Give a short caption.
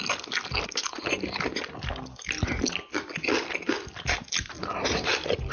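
Close-miked slurping and chewing of black-bean-sauce instant noodles (jjajang ramyeon). Wet chewing clicks run throughout, with several louder slurps spread through.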